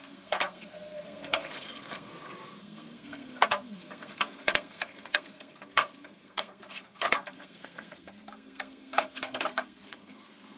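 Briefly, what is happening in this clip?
A cloth rag wiping oil onto a wooden fence on a metal saw table. Scattered sharp clicks and knocks come at irregular moments throughout, as the rag, fence and a metal oil tin are handled.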